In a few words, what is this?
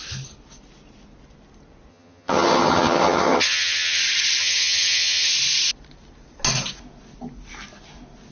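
spray can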